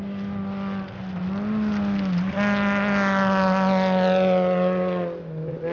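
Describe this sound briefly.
Rally car engine at full throttle on a gravel special stage, held at high revs with several drops in pitch as it changes gear or lifts off.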